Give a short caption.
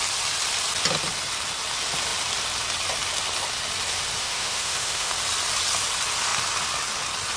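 Sliced king oyster mushrooms sizzling in plenty of hot oil in a nonstick frying pan as they brown, a steady hiss. A few light clicks come from the utensils turning the slices.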